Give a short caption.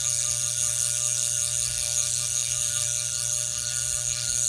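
Electric hair clippers running with a steady buzz while cutting hair along the temple and hairline.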